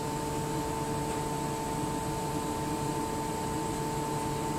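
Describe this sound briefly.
SCR Comp SCR50M rotary screw air compressor running steadily: a constant mechanical hum and hiss with a few steady whining tones over it.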